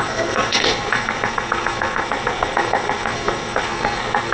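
A rapid, regular series of short clicks, speeding up to about eight a second and then slowing again, with a brief brighter sound about a second in.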